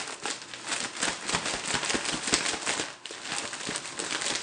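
Plastic zip bag of breading flour crinkling and rustling in the hands, a dense run of crackles.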